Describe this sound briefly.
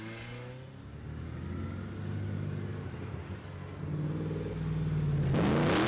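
Sports and classic cars accelerating past one after another, their engines rising in pitch as they pull away.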